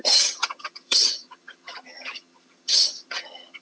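Thin metal side plates of a folding Altoids-tin wood stove being taken apart by hand: three short, light metal scrapes, about a second or two apart.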